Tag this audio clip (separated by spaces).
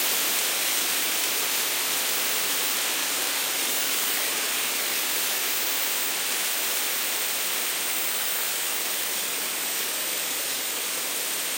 leafy wind through aspens